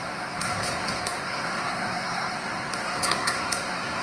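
Light metallic clicking from an Umarex Colt SAA CO2 BB revolver being reloaded by hand, as its cylinder is turned and cartridges are worked at the loading gate. The clicks come in two short runs, about a second in and about three seconds in, over a steady background hum.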